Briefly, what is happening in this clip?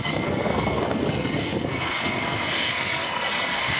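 VietJet Air Airbus A320-family jet airliner on landing approach.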